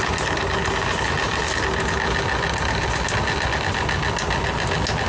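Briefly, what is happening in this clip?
A steady low mechanical hum, with faint scattered clicks over it.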